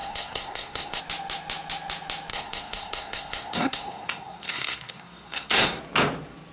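Gas stove's spark igniter clicking rapidly, about seven clicks a second, over a steady high tone; the clicking stops about three and a half seconds in, and two short, loud whooshes follow near the end as the burner flames up.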